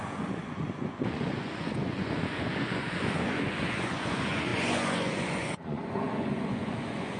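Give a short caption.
Road traffic noise.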